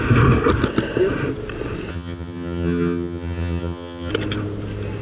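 Footsteps scuffing on dry dirt over a steady low hum, with a few sharp clicks scattered through.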